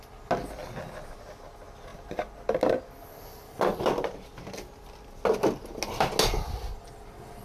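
Short light knocks and scrapes of kitchen handling against wood, a handful spread over several seconds, as a pizza dough ball is set down and worked in flour.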